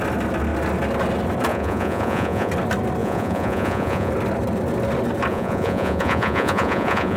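A loaded livestock trailer being towed, heard from inside among the heifers: a steady road rumble with scattered clanks and rattles from the metal trailer.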